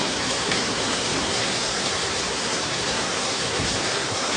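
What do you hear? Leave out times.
Steady night rain hissing.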